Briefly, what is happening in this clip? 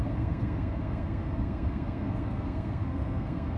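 Steady cabin noise inside an Airbus A350-900 on final approach with the landing gear down: its Rolls-Royce Trent XWB engines and the rushing airflow make a deep, even rumble with a few steady hum tones.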